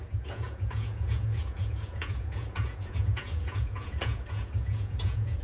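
Toothbrush bristles scrubbing black glue residue off an Antminer S9 hashboard: a run of short rasping strokes, about three a second.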